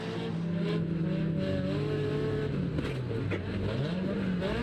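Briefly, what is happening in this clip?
Racing banger engines being driven hard around a track, revs repeatedly rising and falling as the cars accelerate and brake into the bends.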